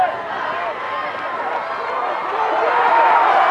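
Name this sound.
crowd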